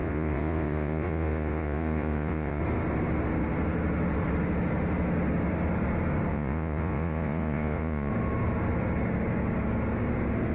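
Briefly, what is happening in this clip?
Loud, steady din of a cargo ship's diesel engine-room machinery running, with no break except one brief dip late on.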